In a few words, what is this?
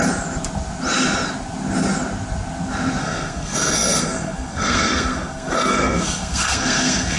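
breathing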